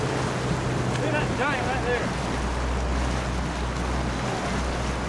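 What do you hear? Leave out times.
Boat motor running steadily under wind and water noise.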